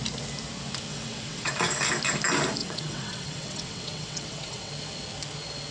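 A wooden spatula stirring a simmering kaldereta (pork stew in a coconut-milk sauce) in a metal pan, with a short burst of scraping and clatter about one and a half seconds in. Faint bubbling and light ticks of the simmering sauce before and after it.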